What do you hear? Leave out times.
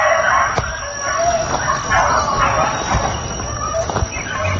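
A pack of rabbit hounds baying out of sight, several voices overlapping in drawn-out bawls, the sound of hounds running a rabbit trail.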